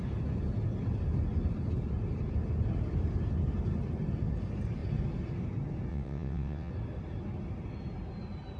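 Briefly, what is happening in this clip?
Road and traffic noise heard from inside a moving car on city streets.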